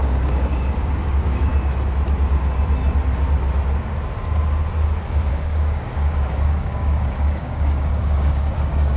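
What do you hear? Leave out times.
Heavy diesel earthmoving machinery, a bulldozer with dump trucks, running steadily with a deep low engine drone.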